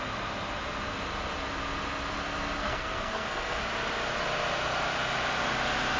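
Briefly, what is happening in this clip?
Jaguar F-Type SVR's supercharged 5.0-litre V8 running, its exhaust note growing steadily louder.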